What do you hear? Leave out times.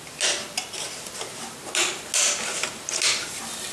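Scattered clicks and taps from hands handling a camera and a cardboard film box.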